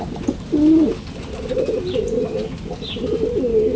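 Domestic pigeons cooing: low, wavering coos from about half a second in, several birds overlapping toward the end, with a few faint high chirps over them.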